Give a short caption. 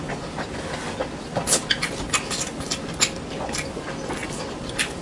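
Close-up eating sounds: biting, chewing and lip smacks from a jianbing (Chinese pancake) wrap, with chopsticks and dishes clicking.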